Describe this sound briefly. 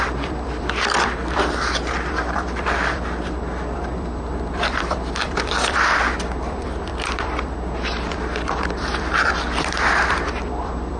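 Stiff folded paper pages of a handmade book being opened and unfolded by hand: irregular crisp rustles, crinkles and small paper clicks.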